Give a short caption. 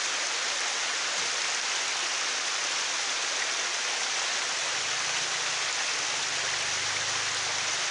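Small mountain stream rushing over boulders, a steady hiss.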